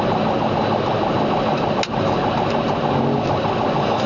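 Steady cabin noise of a police cruiser driving at high speed in a pursuit: engine, tyre and wind noise, with a single sharp click about two seconds in.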